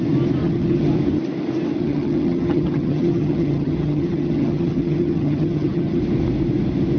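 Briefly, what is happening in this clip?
Steady in-flight cabin noise of a Boeing 737-800, the CFM56 engines and rushing airflow heard inside the cabin as a loud, even low roar.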